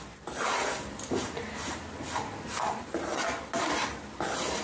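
Steel spoon scraping across a pan as it stirs sorghum flour roasting in ghee, a run of short, irregular scrapes.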